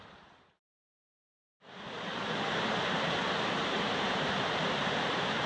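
A small stream's faint flow fades out, then after about a second of silence the steady rush of whitewater rapids fades in and holds.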